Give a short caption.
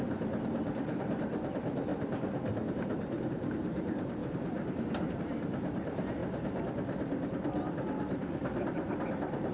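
Roller coaster train being hauled up a tall lift hill by the lift chain: a steady mechanical clatter and rattle with a low hum.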